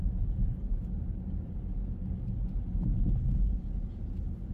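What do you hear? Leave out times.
Car driving on a city street: a steady low rumble of engine and road noise, with a few light clicks and rattles.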